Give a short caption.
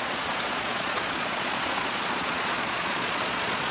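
Spring water cascading down a small waterfall over mossy rocks: a steady rush that grows gradually louder throughout.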